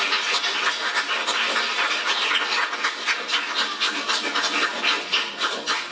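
Audience applauding, dense and steady, thinning out near the end.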